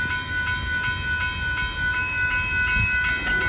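Railroad grade-crossing warning bell ringing in a steady rhythm of about three strikes a second, with a low rumble underneath.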